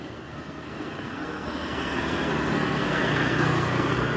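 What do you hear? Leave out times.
A motor vehicle going past.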